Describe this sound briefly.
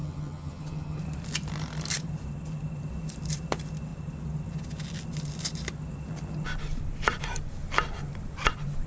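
Knife cutting green peppers on a wooden cutting board.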